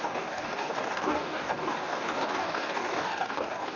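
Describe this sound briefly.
Steady rain of a thunderstorm, an even hiss of many drops falling without letup.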